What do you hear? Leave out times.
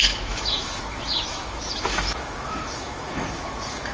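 Small birds chirping in quick, repeated short notes.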